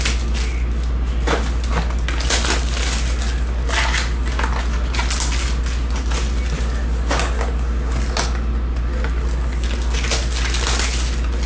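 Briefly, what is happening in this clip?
Plastic shrink wrap crinkling and crackling as it is cut and peeled off sealed trading-card boxes, with scattered clicks of the cardboard boxes being handled, over a steady low hum.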